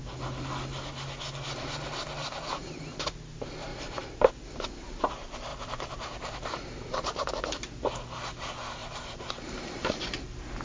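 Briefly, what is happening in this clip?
Soft scratching of a mini foam ink-blending tool rubbed and dabbed over paper and on an ink pad, with scattered small clicks.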